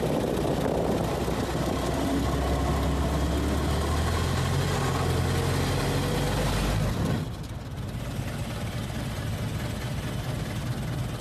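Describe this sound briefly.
1923 Ford Model T's four-cylinder engine running as the open touring car drives along.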